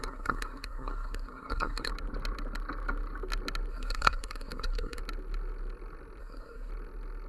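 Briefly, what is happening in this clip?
Continuous wind rumble and rustling on the microphone with many irregular small clicks and knocks, from a camera travelling quickly along a dirt forest path.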